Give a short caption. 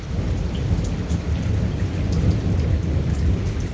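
Thunder rumbling continuously and low over steady, heavy rain.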